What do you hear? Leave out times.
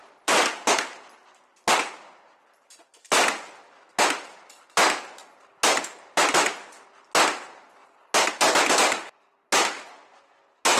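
Semi-automatic pistols firing: strings of single shots, each a sharp crack with a short echoing tail, sometimes from several shooters overlapping.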